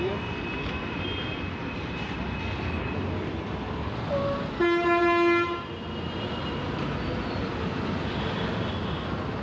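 Busy city road traffic running steadily, with one loud vehicle horn blast about four and a half seconds in lasting just under a second, and a short higher toot just before it.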